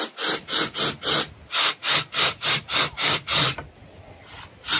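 Countersink bit in a cordless drill cutting into a pine furring strip: a rhythmic rasping scrape, about four strokes a second. It pauses for about a second near the end, then starts again.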